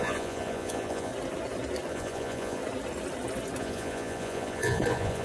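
A pot of instant noodles boiling, a steady bubbling hiss. Near the end come two sharp snips in quick succession: kitchen scissors cutting open a sauce packet.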